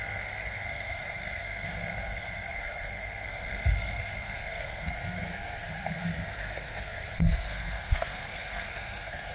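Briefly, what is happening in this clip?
Muffled underwater sound of a fish pond picked up by a submerged camera: a steady hum with a few sharp knocks.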